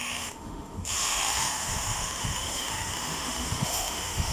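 Corded electric pet grooming clipper running with a steady buzz as it shears a Maltese's long white fur. The buzz drops away briefly about half a second in, then comes back and runs on.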